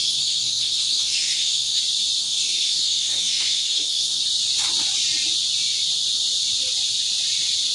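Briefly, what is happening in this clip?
Steady, high-pitched chorus of forest insects, an even shrill drone with a few faint ticks.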